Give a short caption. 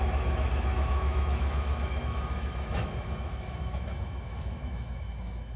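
Diesel locomotive WRA004 hauling a short grain train: a low engine rumble builds as it approaches.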